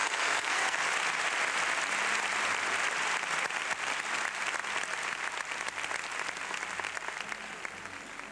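Audience applauding, a dense steady clapping that slowly fades away.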